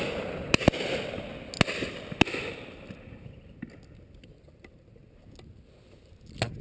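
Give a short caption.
A rapid volley of shotgun shots from the line of guns on a pheasant drive.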